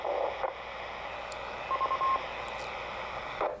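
Amateur radio transceiver's speaker hissing with steady receiver static, with a short beeping tone about two seconds in; the hiss cuts off abruptly just before the end.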